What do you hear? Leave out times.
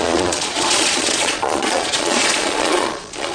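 Plastic wrapping crinkling and rustling, with irregular scrapes and light knocks, as a long plastic-wrapped LED light bar is slid out of its cardboard box.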